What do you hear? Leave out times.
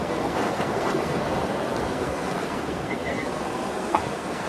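Lake waves washing in: a steady, unbroken rush of surf.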